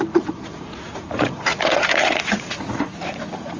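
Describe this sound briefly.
Handling noise as tool parts are packed into a foam-lined aluminium tool case: scattered irregular clicks, knocks and light clattering.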